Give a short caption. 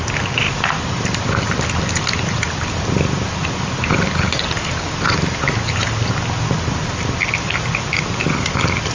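A cat eating off a plate: close-up chewing and crunching of dry kibble with scattered small clicks, over a low steady purr.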